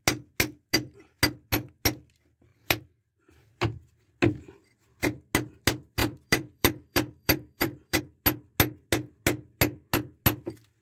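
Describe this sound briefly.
Hammer striking a steel chisel held against a concrete floor, chipping the concrete.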